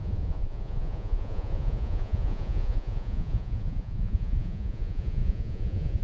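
Wind buffeting the microphone over small waves washing up onto a pebble beach, a steady low rumble with the hiss of surf.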